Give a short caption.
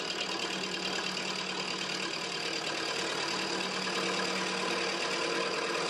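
A wood lathe spinning an oak workpiece, with the steady hiss and rasp of a hand-held turning tool cutting the wood over the motor's hum.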